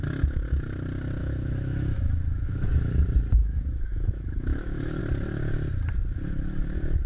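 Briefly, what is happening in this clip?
Race ATV's engine revving hard and easing off again and again over rough off-road terrain, with constant rattling and clatter from the chassis.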